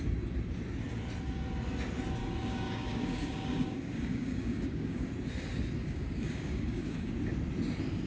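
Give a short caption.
Freight train of covered hopper cars rolling past with a steady rumble of wheels on rail and occasional clanks. A train horn sounds repeatedly over it.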